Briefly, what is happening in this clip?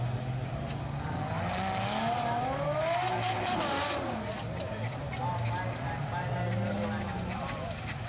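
Off-road racing trucks' engines revving hard and dropping back over and over as they drive a dirt course.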